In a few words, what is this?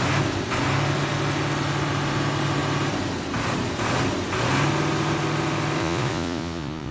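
diesel engine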